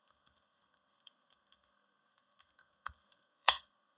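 Computer keyboard typing: faint, separate keystrokes. About three seconds in come two louder clicks, the second one the loudest.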